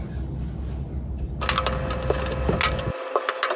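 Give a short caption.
A few light clicks and knocks as hands work soft dough in a glass bowl.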